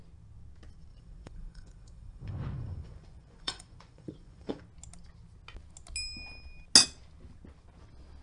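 Metal spoons clinking and scraping against china plates and a serving dish as pilaf is served, in a series of sharp separate clinks. A plate rings briefly just before the loudest clink, about six and a half seconds in. A steady low rumble runs underneath.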